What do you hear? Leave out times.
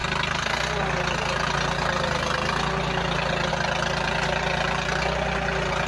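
Yanmar 1145 tractor's diesel engine running steadily while the tractor pulls a five-shank subsoiler through the soil.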